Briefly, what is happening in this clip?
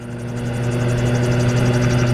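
Gyrocopter engine and rotor running steadily in cruise flight, heard from the open cockpit with a fast pulsing rush of air.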